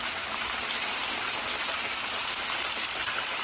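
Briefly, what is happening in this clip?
Seasoned tilapia fillets deep-frying in extremely hot oil in a cast iron skillet: a steady sizzle with a constant scatter of small crackling pops.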